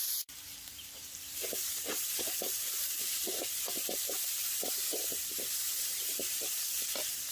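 Sliced onions frying in oil in an aluminium kadai, sizzling steadily, while a slotted metal spatula stirs them with many quick scraping and tapping strokes against the pan. The sound drops out for an instant about half a second in.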